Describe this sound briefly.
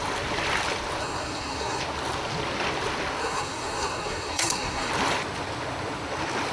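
Steady rushing noise of the fishery's water pumps.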